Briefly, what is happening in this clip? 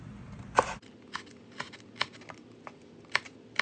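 Cleaver slicing small red chili peppers on a wooden cutting board.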